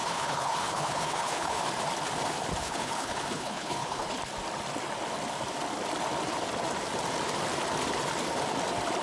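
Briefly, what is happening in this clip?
Water of a small mountain waterfall rushing and splashing over rocks, close to the microphone.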